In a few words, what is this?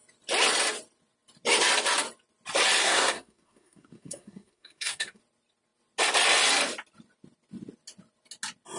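impact wrench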